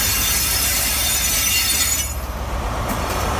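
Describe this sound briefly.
InterCity 125 High Speed Train with Class 43 diesel power cars.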